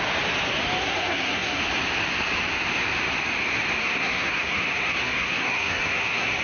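A large waterfall of white water rushing and pouring down in a loud, unbroken roar. A short faint chirp comes about half a second in.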